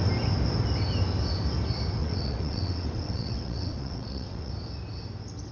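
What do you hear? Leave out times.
Outdoor nature ambience: a cricket chirping in a steady, fast-pulsing high trill.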